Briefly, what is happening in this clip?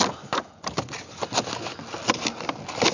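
Stapled end flap of a corrugated cardboard shipping box being pulled open by hand, giving irregular crackling and tearing of cardboard throughout.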